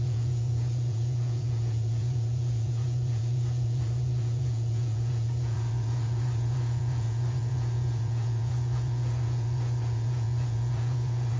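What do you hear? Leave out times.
Airbrush spraying paint in a steady hiss.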